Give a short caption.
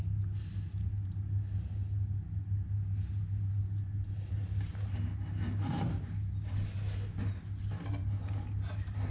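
Steady low hum with occasional faint rustles and light knocks, as of a small animal stirring on a towel in a wooden drawer and a hand moving near it.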